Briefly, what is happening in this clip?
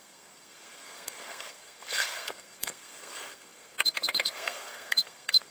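Car stereo head unit being operated: a rapid run of about a dozen sharp clicks, many with a short high beep, as the volume is set.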